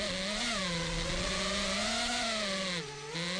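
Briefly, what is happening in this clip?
Brushless motors of an FPV racing quadcopter (DYS SE2205 2300KV on a 4S battery) buzzing, the pitch rising and falling with throttle.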